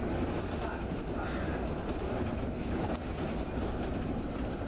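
Inside a Jelcz 120M/2 LPG city bus under way: the engine and running gear make a steady low rumble, with road noise and light rattles from the body and fittings.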